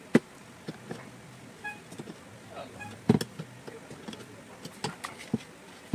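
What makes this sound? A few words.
pliers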